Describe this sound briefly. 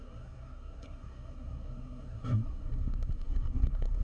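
Car driving, heard from inside the cabin.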